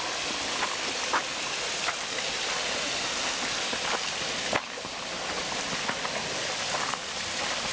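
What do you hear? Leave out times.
Footsteps on a woodland trail, with irregular sharp cracks of twigs and dry leaves underfoot, over a steady rushing hiss.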